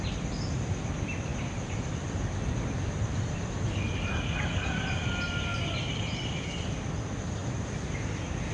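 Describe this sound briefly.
Early-morning birdsong: several birds chirping and calling.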